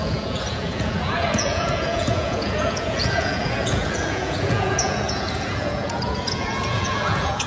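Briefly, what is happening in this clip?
Basketball game in a large echoing gym: a basketball bouncing on the hardwood court amid a continuous din of players and spectators calling out.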